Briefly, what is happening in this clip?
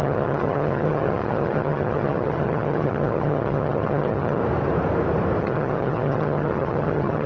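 A steady, unchanging rushing noise, strongest in the low and middle range, with no distinct events standing out.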